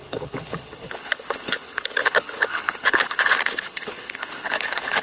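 Pleated cabin air filter scraping and rustling as it is slid by hand out of its plastic housing, with many small clicks and crinkles, busiest in the middle.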